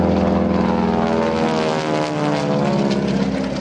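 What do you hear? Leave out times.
North American T-6 Texan's nine-cylinder Pratt & Whitney R-1340 radial engine and propeller flying past in an aerobatic pass.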